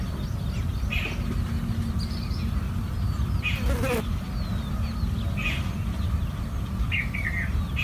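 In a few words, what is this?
birds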